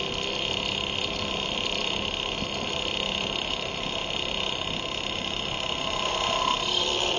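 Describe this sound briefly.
Drill press running, its bit cutting into a metal plate clamped in a vise, a steady sound with several fixed pitches.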